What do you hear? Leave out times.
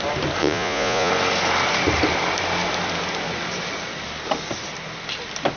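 Road traffic passing on a wet street.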